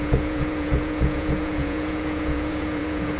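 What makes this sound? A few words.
hum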